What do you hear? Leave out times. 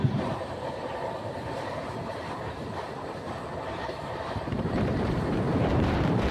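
Moving air-conditioned passenger train heard from an open coach door: a steady running rumble and rush with wind on the microphone.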